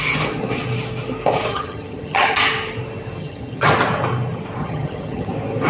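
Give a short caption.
Plastic baking powder container being handled and opened: a few sharp clicks and knocks as its lid comes off and is set down on the table.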